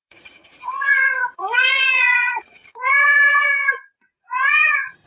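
A domestic cat meowing four times, each meow about half a second to a second long, the second and last rising and falling in pitch. A high thin steady tone sounds over the first two meows.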